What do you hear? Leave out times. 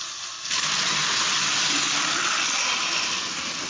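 Battery-powered Plarail toy Shinkansen trains running on blue plastic track: a steady, high-pitched whirring rattle of small motors, gears and wheels clattering over the track joints.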